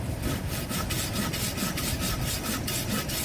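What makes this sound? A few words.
hand saw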